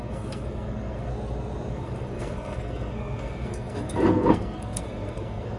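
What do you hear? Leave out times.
Steady low hum of a shop's background machinery. A glass jar candle is being handled.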